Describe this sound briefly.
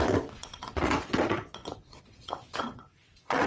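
Baby carrots being dropped and pushed into a disposable aluminium foil baking pan, the thin foil crinkling and rattling in about four short bursts.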